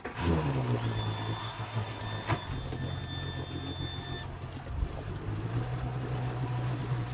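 Outboard motor running steadily at a low hum, with a steady high tone for about three seconds near the start and a single knock partway through.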